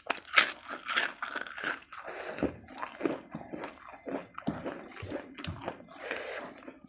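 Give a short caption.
Close-miked eating sounds.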